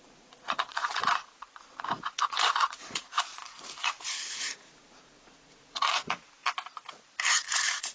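Hands handling thin motor wires and small metal bullet connectors on a tabletop: irregular clusters of light clicks, taps and rustles, in five short bursts with quiet gaps between.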